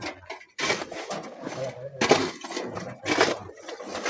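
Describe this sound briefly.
Shovels and hoes scraping through gravel and stones, rocks clattering into a wheelbarrow in irregular bursts.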